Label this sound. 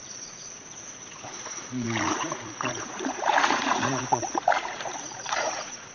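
water splashing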